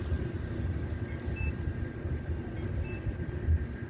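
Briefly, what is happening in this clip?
Street traffic.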